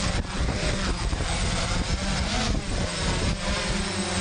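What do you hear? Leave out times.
DJI Flame Wheel F550 hexacopter's electric motors and propellers whirring close to its onboard camera in flight, the pitch wavering up and down as the motors change speed.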